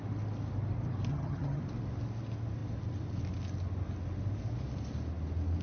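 A low, steady engine-like hum that drops slightly in pitch about five seconds in, with a few faint clicks over it.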